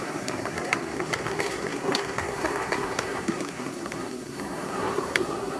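Small water sounds lapping and clicking irregularly against a boat's hull, over a steady low hum.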